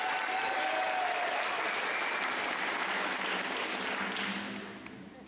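Audience applauding, with a few voices calling out over the clapping. The applause thins near the end and then cuts off abruptly.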